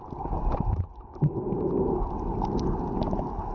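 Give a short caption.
Underwater sound picked up by a submerged camera: a steady muffled rush with a constant hum and low thumping surges of water movement.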